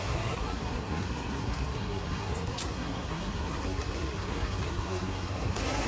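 Steady low rumble of city traffic and street ambience, with a faint click about two and a half seconds in; the background changes abruptly about five and a half seconds in and gets a little louder.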